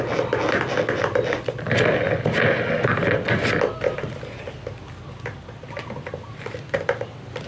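Rapid clicking and light metallic rattling as the drill's chuck is turned by hand to tighten it on the sanding disc's arbor, busy for about five seconds and then only a few scattered clicks.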